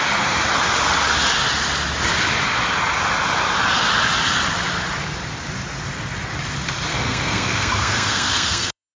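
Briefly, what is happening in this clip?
Cars driving through a rain-flooded street: tyres splashing through standing water over the steady noise of heavy rain, with the noise swelling as each car passes.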